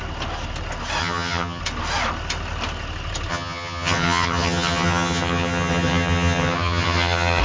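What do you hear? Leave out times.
Telehandler engine being started: clattering and knocks.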